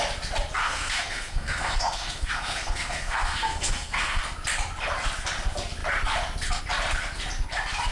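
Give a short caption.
A cat being washed in a basin of water: water splashing and sloshing as it is scrubbed, with the cat crying out in distress.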